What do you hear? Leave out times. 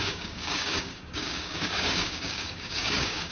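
Thin plastic bag crinkling in irregular bursts as hands pull it off a full-size football helmet.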